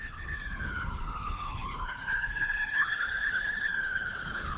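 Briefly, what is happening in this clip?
Sirens of passing police and emergency vehicles in wail mode, two sounding at once out of step.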